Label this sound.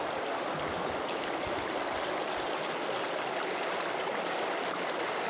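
river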